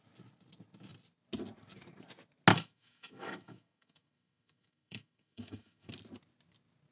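Small steel bolts and washers clicking and clinking as they are handled and set down on a tabletop, a washer being slipped onto each bolt. The clicks come irregularly, with one sharper click about two and a half seconds in.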